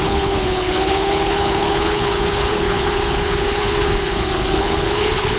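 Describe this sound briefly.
A 250-size FPV racing quadcopter's four Emax 2280 kV brushless motors and props whine steadily, the pitch rising and falling with the throttle, heard from the onboard camera with wind rush.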